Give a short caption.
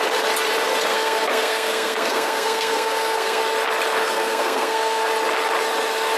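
Steady machinery hum with a constant whine from a docked ferry and its berth equipment.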